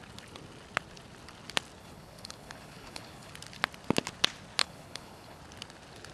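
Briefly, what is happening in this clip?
Wood campfire burning, crackling with irregular sharp pops over a steady hiss.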